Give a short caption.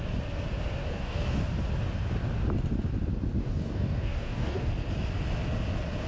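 Airflow rushing over the microphone of a wing-mounted camera on a hang glider in flight: a steady low rumble of wind.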